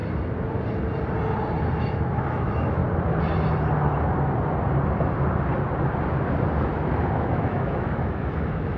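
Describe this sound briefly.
Freight train cars rolling past with a steady rumble of wheels on rail.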